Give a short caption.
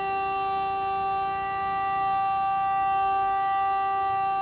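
Federal Signal Model 2 outdoor warning siren sounding its steady full-alert tone.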